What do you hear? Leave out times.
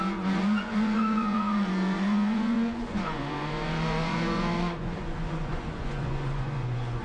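Citroën Saxo VTS rally car's four-cylinder engine revving hard, its pitch climbing and falling again and again with gear changes and lifts for corners. Later it is heard from inside the cabin, with a deep rumble underneath.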